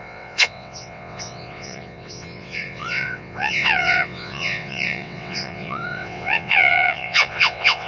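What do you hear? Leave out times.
Birds calling: scattered short chirps and a few whistled calls that fall in pitch.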